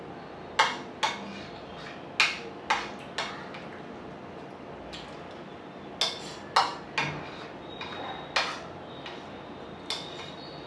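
A spoon clinking and scraping against a ceramic plate while scooping up curry and rice: about a dozen sharp clicks at irregular intervals.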